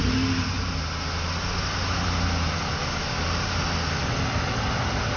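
Dodge Ram 1500's 4.7-litre Magnum V8 idling, a steady even hum, its idle smooth now that a cracked PCV hose has been replaced.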